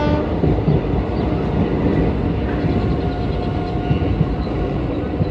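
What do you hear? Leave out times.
Passenger train running on the rails, heard from an open coach doorway: a steady rumble and clatter of wheels on track.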